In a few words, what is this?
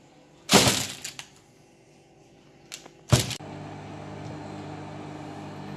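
microwave oven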